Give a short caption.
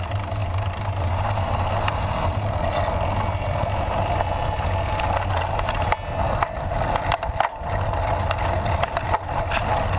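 Bike rolling over a dirt trail: a loud, steady rumble of tyres and rattle from the bike.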